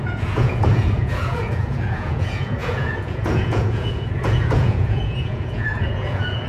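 Container flat wagons of a slow freight train rolling past: a steady low rumble with knocks from the wheels and short high squeaks.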